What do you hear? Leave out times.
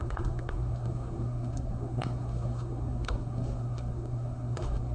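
Spatula scraping mayonnaise out of a measuring cup into a stainless steel mixing bowl.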